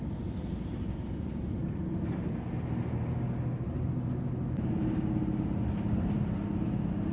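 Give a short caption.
Road vehicle's engine and tyres heard from inside while driving, a steady low drone with faint light rattles now and then.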